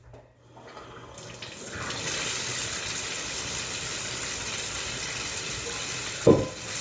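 Bathtub faucet turned on about a second in, the water then running steadily. There is a short, louder sound about six seconds in.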